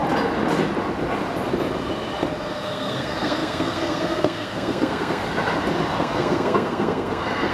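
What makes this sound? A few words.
electric train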